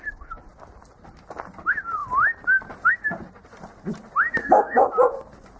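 Dog barking, with high, smooth, sliding whistle-like calls rising and falling in pitch several times, and a quick run of barks about four and a half seconds in.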